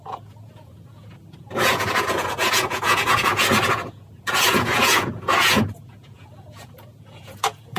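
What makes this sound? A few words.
drawing on canvas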